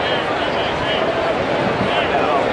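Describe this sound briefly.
Ballpark crowd chatter: a steady hum of many voices from the stands, with no single sound standing out.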